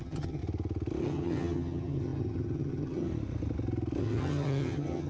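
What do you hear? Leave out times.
Honda CRF250X dirt bike's four-stroke single-cylinder engine running under way, its pitch rising and falling as the throttle is worked.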